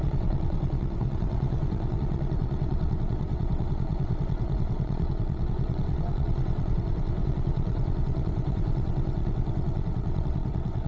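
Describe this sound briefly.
Motorcycle engine idling steadily while the bike stands still, even in pitch and level with no revving.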